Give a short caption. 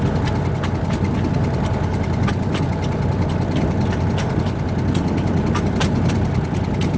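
Narrow-gauge diesel train under way. Its engine runs with a steady low drone and a thin steady higher tone, and frequent sharp clicks and rattles come from the rolling train on the track.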